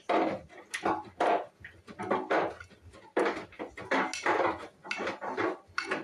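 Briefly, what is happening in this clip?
Hoover front-loading washing machine drum turning.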